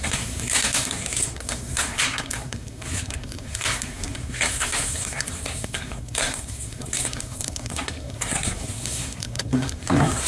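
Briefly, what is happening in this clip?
Thin plastic protective film being peeled off a laptop's aluminium case, crinkling and crackling in scattered bursts.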